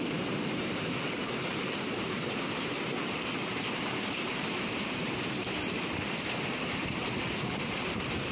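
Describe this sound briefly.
Steady rain falling on wet pavement and flooded streets, a continuous even hiss of water.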